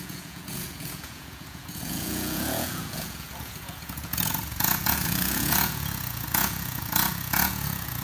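Small dirt bike engines running and revving, louder about halfway through as a second bike rides close. Short sharp crackles come through in the louder part.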